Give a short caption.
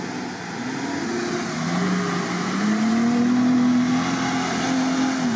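Mitsubishi Pajero's engine revving under load as it drives through a flooded track and onto mud.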